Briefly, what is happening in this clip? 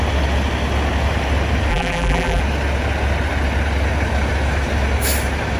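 Steady low rumble of idling diesel semi-truck engines and passing vehicles.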